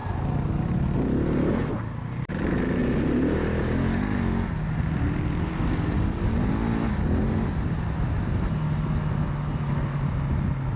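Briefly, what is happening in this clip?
Single-cylinder enduro dirt bike engine running under load, its revs rising and falling in steps with throttle and gear changes.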